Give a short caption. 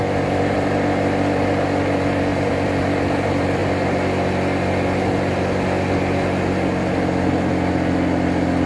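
Motorcycle engine running steadily while riding along a road, heard from on the bike.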